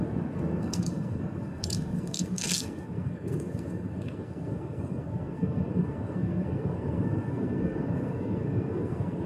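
Hands handling airsoft goggles and their cord: rustling and a few sharp clicks in the first three seconds, the loudest near three seconds in, over a steady low hum.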